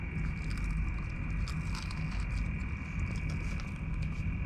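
Room air conditioner humming steadily with a faint high whine, under light clicks and crunches from someone eating out of plastic takeaway containers.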